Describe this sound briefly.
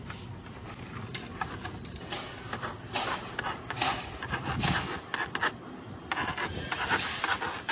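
Plastic magnetic pen scratching across the screen of a magnetic drawing slate in short strokes as words are written.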